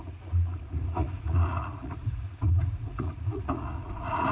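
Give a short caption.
Wind buffeting the microphone and water rushing past the hull of a sailboat under way.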